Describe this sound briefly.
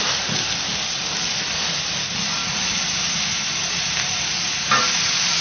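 Lamb ribs sizzling on a hot cast-iron cauldron lid (sotdukkeong) used as a griddle.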